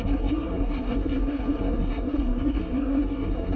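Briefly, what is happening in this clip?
Steady droning hum and rumble of a bicycle ride picked up by a camera mounted on the bike, with road vibration and wind noise on the microphone.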